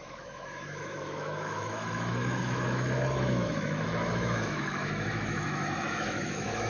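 Truck engine working hard through deep mud, revs rising and falling, growing louder as the truck approaches.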